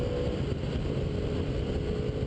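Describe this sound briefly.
Heavy wind rush on a low-mounted action camera on a sport motorcycle moving at road speed, with a motorcycle engine running underneath.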